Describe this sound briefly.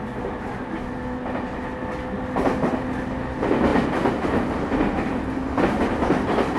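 JR East 209 series electric commuter train running, heard from inside the car with the air conditioning on: a steady rumble and hum of motion.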